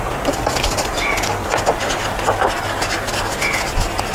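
A few short sharp clicks and taps as a foam-covered car is hand-washed with a microfiber wash mitt around its open fuel filler flap, over a low steady hum. A faint short chirp is heard twice.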